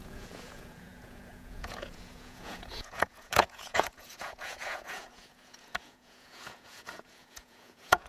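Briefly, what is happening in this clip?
Kitchen knife cutting raw chicken on a wooden cutting board.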